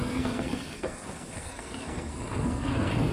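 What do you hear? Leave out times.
Wind rushing over the camera microphone and mountain bike tyres rumbling over a dry dirt trail while riding, with a few light clicks and rattles from the bike.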